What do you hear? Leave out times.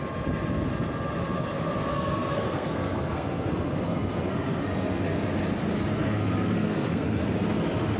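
A locomotive-hauled train passing close by.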